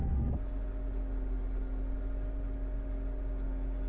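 Kioti RX7320 tractor's diesel engine heard from inside the cab. At first it is loud with a rising whine. About half a second in the level drops suddenly, and from then on the engine runs steadily with an even hum.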